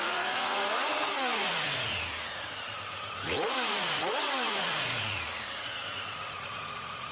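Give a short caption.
Triumph Street Triple 765 RS's 765 cc inline three-cylinder engine revved in neutral.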